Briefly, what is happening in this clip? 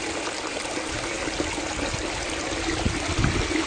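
Flash-flood rainwater rushing down a desert wadi and pouring over a low rock ledge in a broad cascade.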